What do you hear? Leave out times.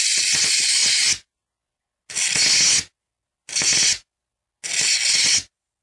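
High-voltage electric arc hissing loudly.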